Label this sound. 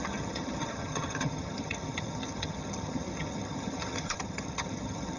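head unit buttons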